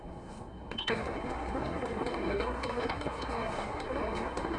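Metal lathe switched on with a click about a second in, then running steadily, its spindle turning a coaxial centring indicator in the chuck.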